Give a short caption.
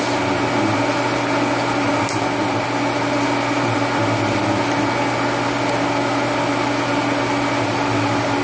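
Steady electrical machine hum.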